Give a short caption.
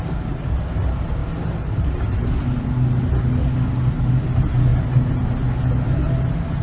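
Wind rumbling on the microphone over open water.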